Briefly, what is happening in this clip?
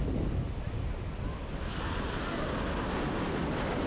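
Atlantic surf breaking and washing up the sand, with wind buffeting the microphone.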